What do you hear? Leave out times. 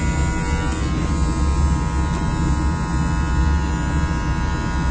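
Electric hair clipper running steadily while cutting hair in a clipper-over-comb technique.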